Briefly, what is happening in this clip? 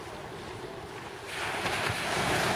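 Ocean surf on a sandy beach: a steady wash of small waves.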